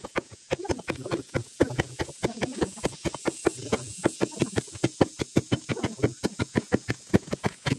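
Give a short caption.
Steel chopper blade hacking into a tree trunk.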